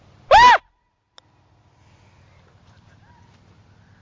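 A single short, loud yelp from a person, about half a second in, its pitch rising and then falling.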